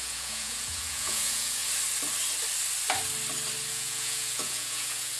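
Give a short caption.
Mushrooms, capsicum and onion frying in oil in a nonstick kadai as a steel spatula stirs in spice powders.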